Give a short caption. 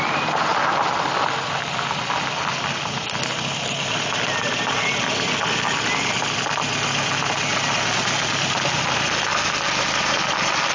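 Swallow Doretti's Triumph TR2 four-cylinder engine running at low speed as the car rolls slowly by, its tyres crunching on loose gravel.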